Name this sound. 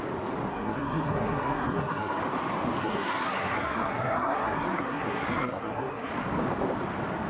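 airplane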